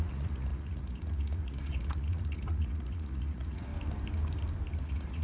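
Shih Tzu puppy lapping water from a plastic gravity-fed water bowl: a quick, uneven run of small wet clicks and drips over a steady low hum.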